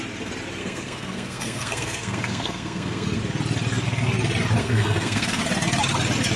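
Tractor engine running steadily, growing gradually louder toward the end.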